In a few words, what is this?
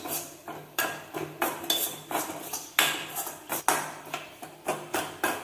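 spoon and pan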